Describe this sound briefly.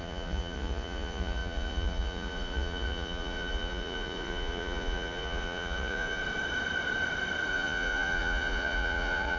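Electric suburban multiple-unit trains, among them a Siemens set, running through the station.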